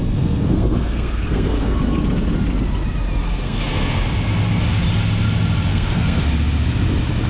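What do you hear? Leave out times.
An engine running steadily, with wind rushing over the microphone.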